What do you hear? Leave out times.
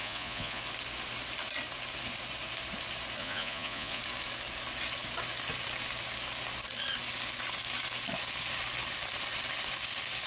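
Onion, garlic and whole spices sizzling in oil in a cast iron pot on low heat, with a metal slotted spoon stirring and scraping through them and a few sharp clicks.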